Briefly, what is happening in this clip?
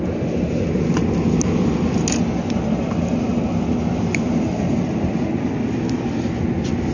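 A steady low machine hum under scattered rustling of fleece blankets and handling noise.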